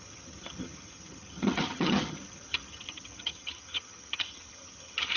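Light clicks and rustles of a rifle being handled, with a louder rustling clatter about one and a half seconds in, over a steady high insect drone.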